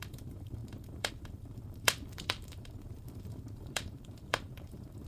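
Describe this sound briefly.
Fire burning in a fireplace: a steady low rumble of flames with scattered sharp crackles and pops.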